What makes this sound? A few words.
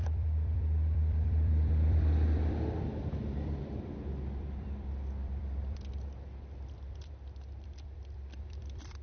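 vehicle engine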